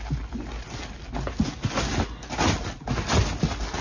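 Thin plastic bag rustling and crinkling as it is handled and pulled off a fabric case. It grows louder in the second half, with three sharp crinkles.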